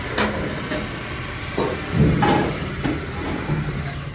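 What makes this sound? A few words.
hand mixer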